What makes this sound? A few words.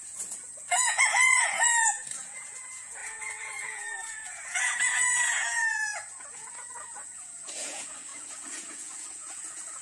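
rooster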